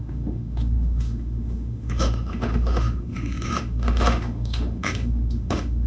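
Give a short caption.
Close-miked chewing: the wet clicks and smacks of a mouth working on a bite of luncheon meat.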